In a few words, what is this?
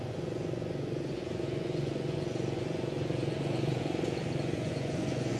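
engine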